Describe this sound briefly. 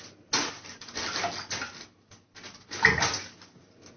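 Shallow bathwater splashing in irregular bursts as a Sphynx cat wades and paws about in a bathtub.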